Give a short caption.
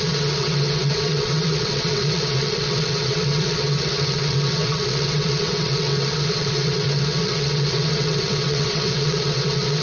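Steady low hum with a rushing noise, unchanging throughout, as picked up by an underwater webcam in a fish-farming tank. It is the tank's constant water flow and machinery.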